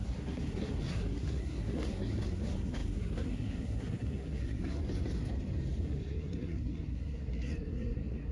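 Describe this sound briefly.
A freight train's boxcars rolling past, their steel wheels clicking over the rail joints in a steady rumble.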